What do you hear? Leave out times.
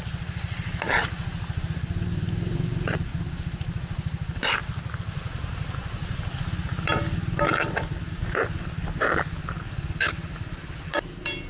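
Cookware and utensils clinking and knocking.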